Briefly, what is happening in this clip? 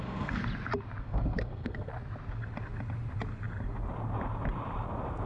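Airflow buffeting an action camera's microphone on a selfie stick during a tandem paraglider flight: a loud, steady, rumbling wind rush.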